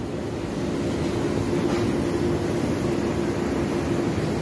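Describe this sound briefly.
Steady noise of a commercial dish room with a low machine hum, broken by a few sharp clatters as a plastic dish rack is handled.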